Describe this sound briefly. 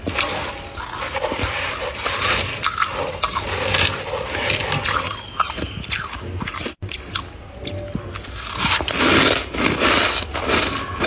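Powdery, flaky freezer frost being bitten and chewed: dense, irregular crunching and crackling.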